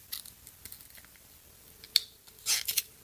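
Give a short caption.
Soft clear TPU phone case being flexed and pressed onto an iPhone XS Max: irregular sharp clicks and brief scuffs of plastic against the phone's edges.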